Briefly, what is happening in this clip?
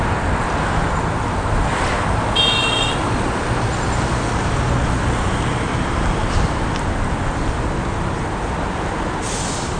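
Steady city street traffic noise from passing vehicles.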